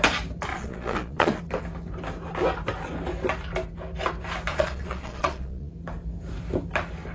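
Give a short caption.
A rigid cardboard gift box being opened and its contents handled.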